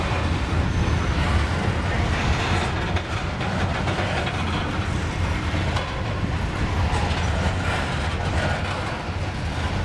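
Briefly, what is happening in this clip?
Loaded coal hopper cars rolling past close by, with steel wheels rumbling and clicking over the rail joints.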